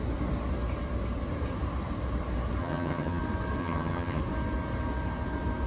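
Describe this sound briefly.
Siemens light-rail trolley car running along the track, heard from the driver's cab.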